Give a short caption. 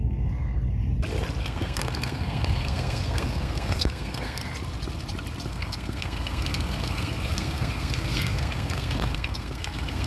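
Shallow paddy water sloshing and trickling as hands work through the flooded mud, with light rain falling on the water and scattered sharp ticks and splashes.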